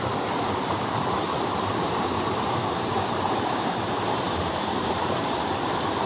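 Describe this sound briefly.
Small river cascade: water pouring steadily over boulders and churning into the pool below, a continuous even rush of white water.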